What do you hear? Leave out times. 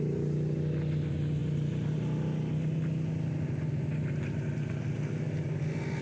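A line of side-by-side off-road UTVs driving slowly past one after another, their engines running in a steady drone.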